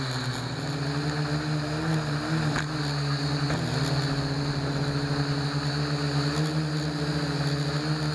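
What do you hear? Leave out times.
Blade mQX quadcopter's four electric motors and propellers whirring steadily, heard up close from a camera mounted on the frame.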